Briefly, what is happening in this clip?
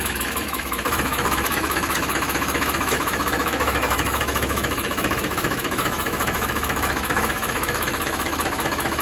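Farmtrac tractor's diesel engine running while the tractor is driven slowly, heard from the driver's seat.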